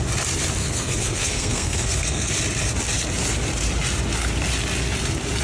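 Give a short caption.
Light polyester tent fabric rustling and crinkling in short bursts as a pop-up play tent's roof flap is handled, over a steady low outdoor rumble.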